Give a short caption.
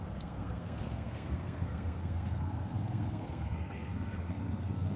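City street traffic.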